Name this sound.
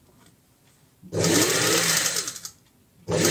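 sewing machine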